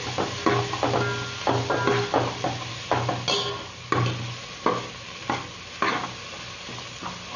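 Chopped onions frying in hot oil in an aluminium pot, sizzling steadily, while a steel ladle stirs and scrapes against the pot in repeated irregular strokes, with one louder clank about three and a half seconds in.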